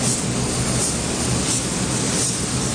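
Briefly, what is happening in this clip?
Paint spray gun hissing steadily as coating is sprayed onto an excavator's boom, over a steady low hum.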